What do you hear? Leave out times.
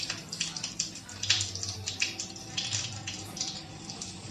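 Rain falling, with many irregular drops and splashes pattering throughout.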